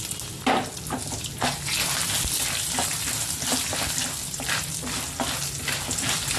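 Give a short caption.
Tempering of dried red chillies, peanuts and lentils sizzling in hot oil in a kadai.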